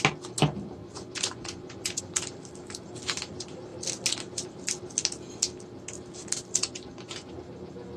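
Crinkling of a plastic twist-wrapped candy wrapper as fingers untwist and peel it open: an irregular run of small crackles. Two knocks, the loudest sounds, come near the start.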